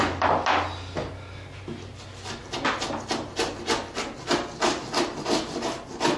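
Stiff-bladed wall scraper scraping soaked metallic wallcovering and backing off primed drywall: a few strokes at first, then a steady run of about three rasping strokes a second. The foil-backed metallic layer is not coming off cleanly, leaving bits stuck to the board.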